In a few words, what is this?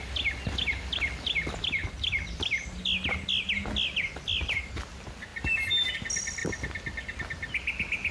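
waterfall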